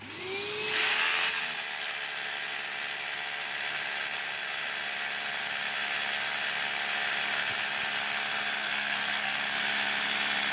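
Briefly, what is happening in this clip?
DeWalt D25144K SDS-plus rotary hammer drilling a 13 mm hole into concrete, with a DeWalt DWV901L dust extractor running on the D25301D dust-extraction attachment.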